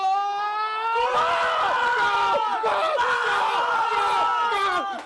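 One man's long drawn-out yell rising slightly in pitch, then about one and a half seconds in several men screaming and cheering together over one another, celebrating a goal.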